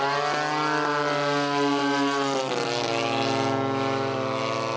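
DLE-30 gasoline two-stroke engine of a Peak Models Sbach 30cc RC aerobatic plane running in flight. Its propeller buzz rises sharply in pitch at the start, holds, then drops about three seconds in and settles at a lower steady note.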